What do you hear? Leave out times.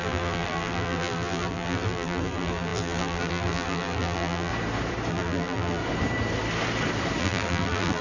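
Elevated subway train rumbling steadily on the overhead tracks.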